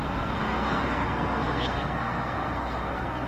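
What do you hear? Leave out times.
A car driving by on the street: a low engine hum.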